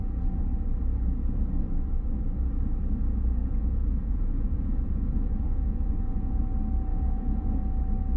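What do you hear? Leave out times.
Passenger train running along the track, heard from inside the carriage: a steady low rumble of wheels on rails, with faint steady tones above it.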